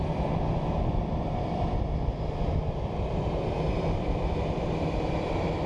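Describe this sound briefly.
Loram rail grinder train rolling past close by at a steady speed.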